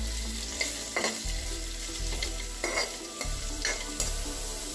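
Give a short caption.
Mushrooms, baby corn and broccoli sizzling in hot oil in a non-stick kadai while a wooden spatula stirs them.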